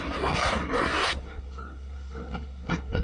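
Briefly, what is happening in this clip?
Zip on a roof-top tent's fabric window panel pulled open in about three quick strokes.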